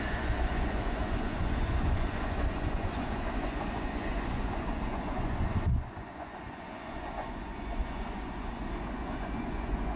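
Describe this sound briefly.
Class 380 (Siemens Desiro) electric multiple unit pulling away from the platform, its traction motors whining in several tones that slowly rise in pitch as it gathers speed, over wheel and rail noise.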